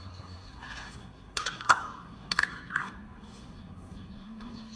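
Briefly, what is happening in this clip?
Glass jars and bottles being handled and capped.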